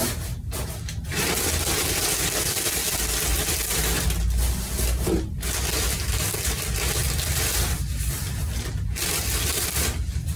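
Plastic wrapper of a pack of Always Discreet pads crinkling and rustling as it is handled and the pads are pushed into a container. The rustling comes in spells with several short breaks.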